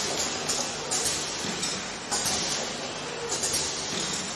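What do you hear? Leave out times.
Automatic essential-oil filling and capping machine running.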